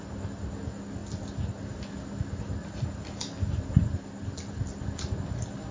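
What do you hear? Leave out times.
Fingers squeezing and mixing biryani rice on a plate: soft, irregular squishes and small clicks.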